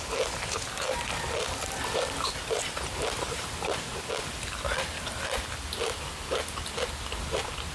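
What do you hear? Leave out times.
A crisp raw vegetable stalk bitten off with a sharp crunch.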